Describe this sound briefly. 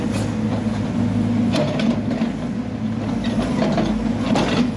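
Hidromek backhoe loader's diesel engine running steadily under load while the backhoe digs, with frequent short knocks and scrapes from the bucket working through soil and stones.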